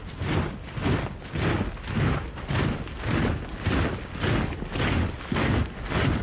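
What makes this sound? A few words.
whoosh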